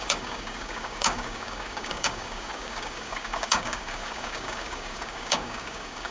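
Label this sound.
switch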